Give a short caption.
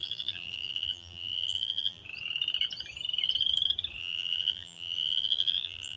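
Spring peepers calling.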